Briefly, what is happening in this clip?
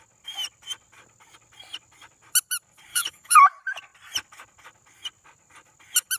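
Squeaky raccoon plush toy squeaking again and again as a young Treeing Walker Coonhound bites and tugs at it.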